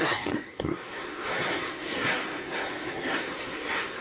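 Phone-camera handling and clothing rustle: a few sharp knocks and scrapes in the first second, then a faint, soft rustling.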